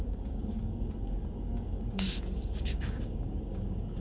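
Steady low rumble of a car's cabin while driving, with light scraping and a short sharp scrape about two seconds in.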